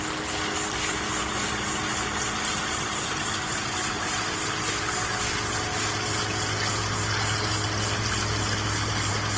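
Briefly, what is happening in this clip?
Steady background noise: an even hiss with a constant low hum underneath, with no distinct calls or knocks standing out.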